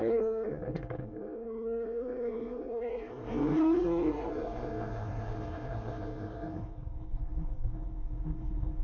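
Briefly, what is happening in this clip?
Car accelerating flat out in a roll race from about 30 mph, heard from inside a car's cabin.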